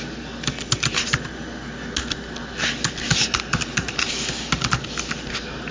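Typing on a computer keyboard: irregular runs of short key clicks, with one sharper, louder click about two seconds in.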